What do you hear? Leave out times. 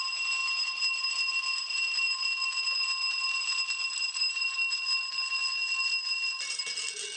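A small bead rolling round and round inside a swirled brandy glass, making the glass ring with a steady, bell-like high tone over a rolling rumble. It starts with a click.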